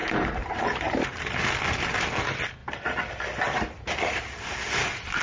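Cardboard boxes and packaging rustling and scraping as items are unpacked by hand, with a few small knocks on the desk.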